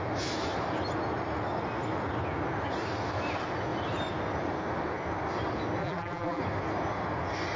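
Front-loader garbage truck, a Heil Half Pack Odyssey, with its engine running steadily, plus a few faint short hisses.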